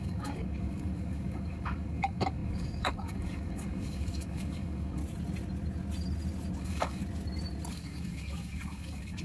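Hands mixing and squeezing wheat-flour dough in a stainless-steel kadai, with a soft scratchy rubbing over a steady low hum. There are sharp taps against the pan about two and three seconds in and again near seven seconds.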